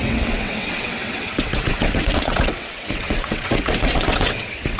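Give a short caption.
Evil Wreckoning mountain bike being ridden.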